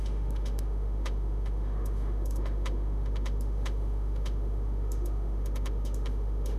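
Scattered, irregular clicks of a computer keyboard and mouse being worked, over a steady low hum.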